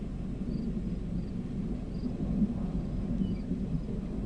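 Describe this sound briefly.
Outdoor ambience under a tornadic thunderstorm: a steady low rumble, with faint insect chirps repeating high above it.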